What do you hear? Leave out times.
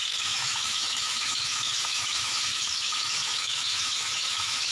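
Hot oil sizzling and crackling steadily as tofu strips deep-fry in a wok, with an egg frying in a pan beside it.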